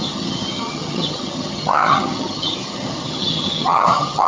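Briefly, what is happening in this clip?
A cat giving about seven short cries, some in quick pairs, over faint birdsong in the background.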